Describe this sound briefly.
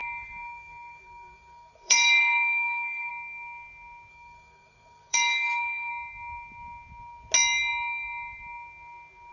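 A bell tolling slowly.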